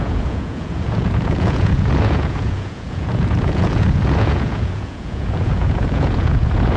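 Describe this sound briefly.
Masaya volcano's lava lake churning.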